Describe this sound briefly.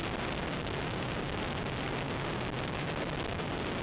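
Snowmobile engine running steadily while cruising along a trail, mixed with wind buffeting the microphone; loud and constant throughout, with no change in speed.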